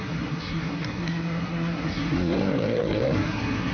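A man's brief low hum or murmur, about a second long, over a steady background hum. A couple of faint clicks come earlier, from the e-bike display's handlebar button pad being pressed.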